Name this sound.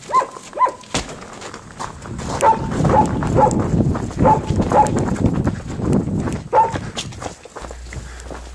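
dog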